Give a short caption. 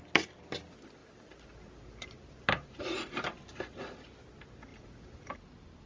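Chef's knife slicing an onion on a wooden cutting board.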